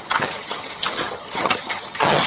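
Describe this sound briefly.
Rustling and crinkling of cardboard and packing as a long cardboard box is opened and its contents handled.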